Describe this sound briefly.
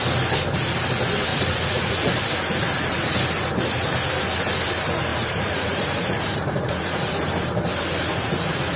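Compressed-air paint spray gun hissing in long bursts as red paint is sprayed on.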